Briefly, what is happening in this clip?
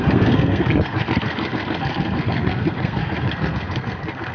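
Small boat engine idling steadily with a fast, even pulse.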